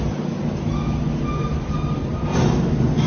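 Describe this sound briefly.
Passenger elevator in use.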